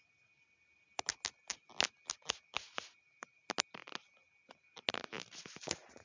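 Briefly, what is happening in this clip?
Handling noise from fingers on the phone.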